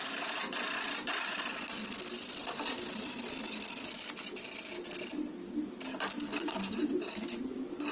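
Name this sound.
belt sander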